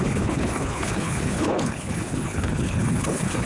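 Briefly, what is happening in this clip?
Wind buffeting the microphone of a bike-mounted camera on a mountain bike descending a dirt trail, over the rumble of the tyres on dirt, with a few sharp clatters as the bike hits bumps.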